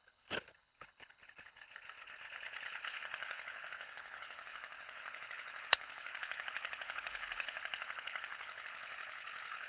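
Massey Ferguson 35X tractor engine running. It builds up over the first few seconds, then settles into a steady, rapid, even beat. A single sharp click comes about halfway through.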